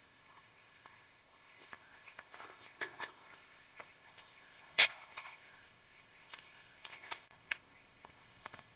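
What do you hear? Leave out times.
Crickets chirring in one steady high trill.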